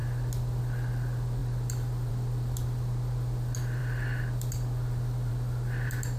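Computer mouse button clicks, several single clicks and a couple of quick pairs spread over a few seconds, over a steady low hum.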